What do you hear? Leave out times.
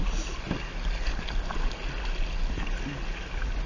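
Kayak paddling: paddle strokes and water splashing and lapping at a plastic sit-on-top kayak, with scattered knocks.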